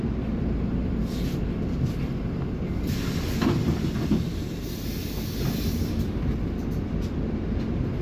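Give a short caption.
Scania city bus running, heard from on board: a steady low engine and road rumble.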